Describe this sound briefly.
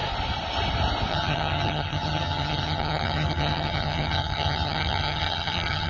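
Tractor engine running steadily under load as it pulls a wide Quivogne Rollmax land roller over stubble, a continuous mechanical rumble.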